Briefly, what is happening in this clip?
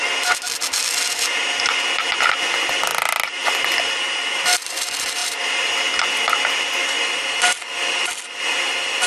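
Stick (electrode) arc welding on a bent steel tube: a steady crackling hiss of the arc with scattered sharp pops, breaking off briefly a few times between welds.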